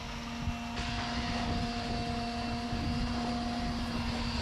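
Steady machine hum with a constant pitch, joined about a second in by a rushing hiss.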